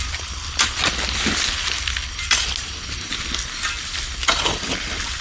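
Shovel digging into soil: a few sharp scraping strikes, mostly in pairs, a second or two apart, over a low steady rumble.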